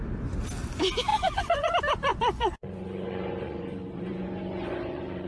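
Golden retriever puppy giving a quick string of high yips and whines, each call rising and falling in pitch, for about two seconds. Then it cuts off abruptly and a steady hum with several low tones takes over.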